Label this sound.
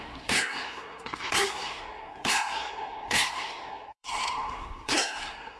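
gunshots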